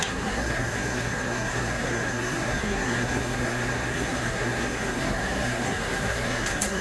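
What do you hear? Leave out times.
Motorized hoist of a CHA e-beam evaporator raising its stainless-steel bell-jar chamber.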